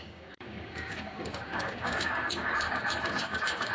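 Metal spoon stirring a wet spice paste in a glass bowl: faint, rapid scraping and clicking against the glass, starting about one and a half seconds in.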